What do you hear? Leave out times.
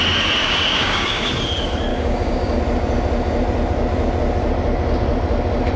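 NOHAB MY-class diesel-electric shunting locomotive, with its EMD two-stroke V16 engine, running as it moves a train of wagons.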